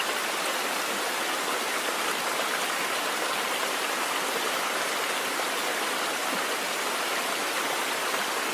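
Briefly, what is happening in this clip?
Running water from a nature-sounds recording: a steady, even rush, unchanging, with no other sound standing out.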